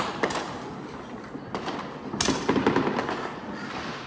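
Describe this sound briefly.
Aerial fireworks going off: a run of sharp bangs, each trailing off, at irregular intervals.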